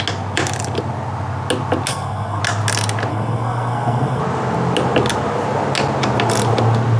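Hand socket wrench ratcheting as the throttle body's 10 mm bolts are tightened onto an aluminium throttle body, giving scattered sharp clicks at irregular intervals over a low steady hum.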